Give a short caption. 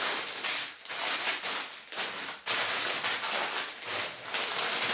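Clear plastic bags of LEGO pieces crinkling and rustling as they are picked up and moved, almost without a break.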